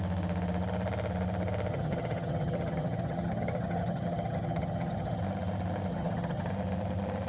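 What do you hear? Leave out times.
1972 MV Agusta 500 three-cylinder racing engine, on open megaphone exhausts, running loud at a steady fast idle.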